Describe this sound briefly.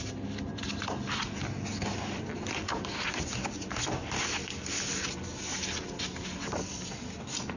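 Paper sticker book handled by hand.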